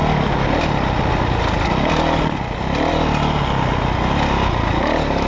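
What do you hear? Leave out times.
Dirt bike engine running hard under race throttle, its revs rising and falling as the rider works the throttle over a rough dirt track.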